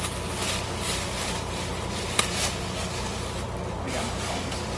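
Plastic shopping bag rustling and crinkling in short bursts as items are handled and pulled out, with one sharp click about two and a half seconds in, over a steady low hum.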